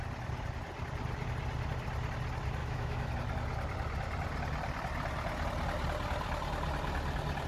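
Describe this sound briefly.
Mercedes 1628 truck's diesel engine idling steadily.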